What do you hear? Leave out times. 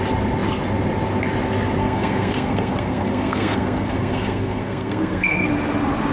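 Steady hum of an airport terminal hall.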